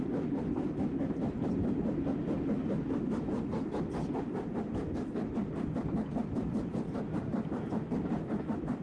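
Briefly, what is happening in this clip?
Steam locomotive hauling carriages, heard from a carriage window.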